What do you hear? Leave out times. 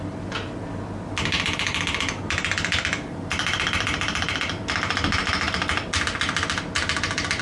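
Typing on a custom mechanical keyboard with lubed, filmed, polished MX Brown tactile switches on a polycarbonate plate, O-ring mounted, with GMK keycaps.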